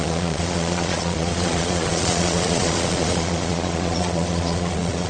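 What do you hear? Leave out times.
Steady low rumble of the icebreaker CCGS Edward Cornwallis working its way through sea ice, with scattered faint clicks.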